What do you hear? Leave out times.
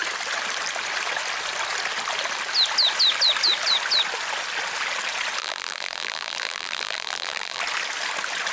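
Steady running-water sound of a stream.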